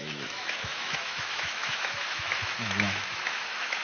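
A large congregation applauding, a dense steady clapping that builds up within the first half-second, with a man's brief laugh near the end.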